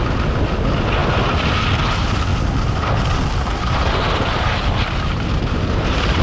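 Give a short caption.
Wind rushing over the microphone of a camera carried by a skier running downhill.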